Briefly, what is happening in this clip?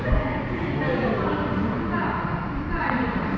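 Indistinct voices of people talking in the background over a steady low rumble.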